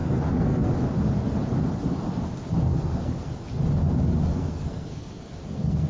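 Thunderstorm: low rolling thunder with rain, swelling about four times and slowly dying away.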